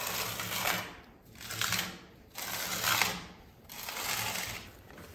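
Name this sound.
plastering trowel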